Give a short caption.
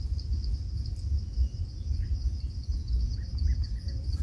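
Steady, high-pitched chorus of insects trilling without a break, over a low rumble.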